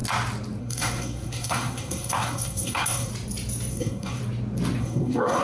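Chef's knife chopping basil leaves on a wooden cutting board: a run of light, irregular knocks of the blade on the board. A brief, somewhat louder sound comes about five seconds in.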